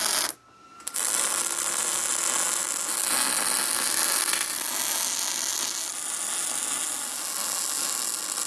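Wire-feed welder arc crackling steadily as it lays beads on steel angle iron. The arc breaks off briefly about half a second in, then runs on unbroken.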